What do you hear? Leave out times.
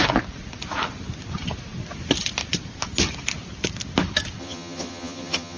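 Campfire burning with scattered sharp crackles and pops.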